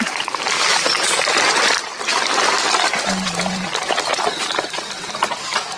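A long-tailed macaque eating a ripe mango: many small irregular wet clicks and smacks of chewing, with crackly rustling. The level drops suddenly about one and a half seconds in.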